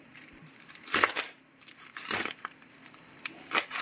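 Kitchen knife slicing through a bunched handful of fresh spinach on a wooden chopping board: a few crunching cuts about a second apart, with light taps of the blade on the board.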